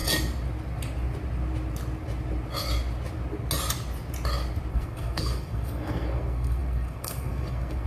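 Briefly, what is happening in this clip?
Metal spoon clinking and scraping against a ceramic bowl while eating.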